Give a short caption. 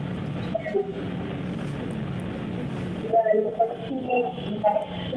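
Telephone line audio on air with interference: a steady hiss and low hum.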